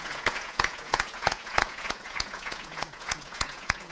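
An audience applauding in a room. The clapping gradually thins out and gets quieter.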